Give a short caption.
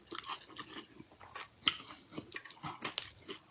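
A person chewing a mouthful of Chinese noodles and sweet and sour chicken, close to the microphone: faint, irregular wet mouth clicks and smacks.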